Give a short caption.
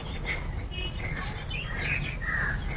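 Birds chirping here and there, short scattered calls over a low steady background hum.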